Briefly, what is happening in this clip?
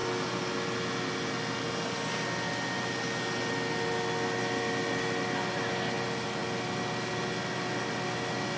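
Mobile crane's engine and hydraulics running steadily during a lift, a hum made of several steady whining tones over a noise bed.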